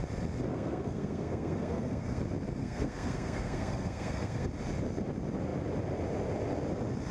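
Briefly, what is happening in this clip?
Engine of an Air Création Pixel weight-shift microlight trike running steadily in cruise, driving its rear pusher propeller, under heavy wind rush on the microphone.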